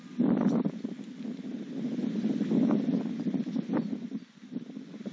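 Steady rushing noise with scattered faint clicks, heard over a two-way radio channel between calls.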